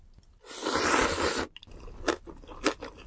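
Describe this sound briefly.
Close-miked mukbang eating: a person eating black bean sauce noodles.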